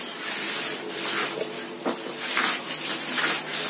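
Blackboard duster wiping chalk off a chalkboard: faint, brushing rub strokes repeated about twice a second.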